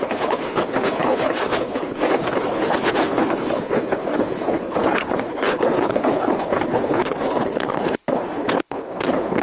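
Wind rushing and buffeting on the microphone of an engine-off light plane as it rolls and glides down a rough grassy slope, full of rapid crackles and knocks. The sound cuts out completely for brief moments a few times near the end.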